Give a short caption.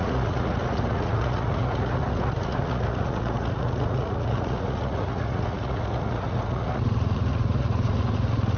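ATV (four-wheeler) engine running as it is ridden over snow, with a steady low engine note that shifts in pitch several times as the speed changes.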